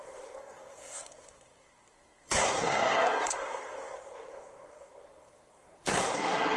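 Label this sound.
revolver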